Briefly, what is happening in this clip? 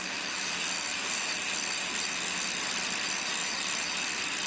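A gas forge burner runs steadily.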